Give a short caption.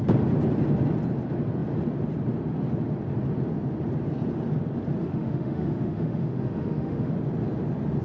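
Steady low roar of Airbus A350 cabin noise in flight: jet engine and airflow noise heard from inside the cabin.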